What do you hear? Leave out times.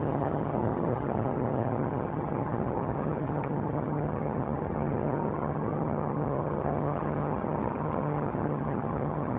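Steady road noise of a car being driven: tyre rumble with a low engine hum that shifts in pitch now and then.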